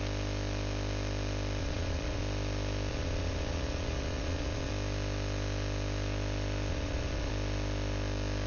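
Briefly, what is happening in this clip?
Steady electrical mains hum with many evenly spaced overtones under a layer of hiss, unchanging throughout.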